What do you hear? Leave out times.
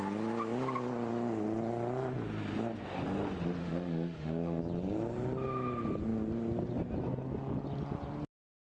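Rally car engines driven hard on a loose dirt stage, revving up and dropping back again and again through the gears, with tyre noise on gravel. The first car grows louder as it approaches.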